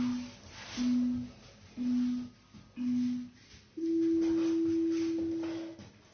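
Workout interval timer beeping a countdown: four short beeps about a second apart, then one longer, higher beep lasting about two seconds that marks the start of the next exercise interval.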